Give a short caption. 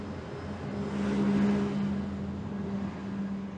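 A road vehicle passes close by.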